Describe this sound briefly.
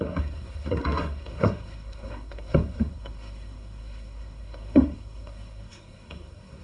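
Metal wrenches and shock absorber parts knocking and clunking on a wooden workbench while a pit bike rear shock is screwed back together with a pipe wrench and an adjustable wrench.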